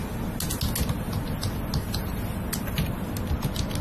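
Typing on a computer keyboard: short, irregular key clicks.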